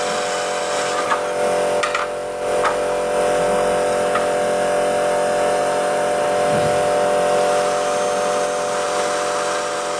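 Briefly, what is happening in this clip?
Cordless drill running with a steady whine as it bores holes through a brass flush bolt into an aluminium door-frame profile.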